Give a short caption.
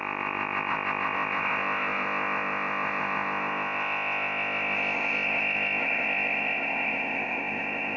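Receiver audio from a Yaesu FT-1000MP Mark-V Field HF transceiver in USB on 21.076 MHz, carrying strong interference (QRM).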